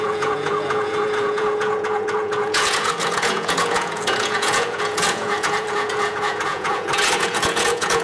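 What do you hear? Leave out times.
Electric walnut-cracking machine running.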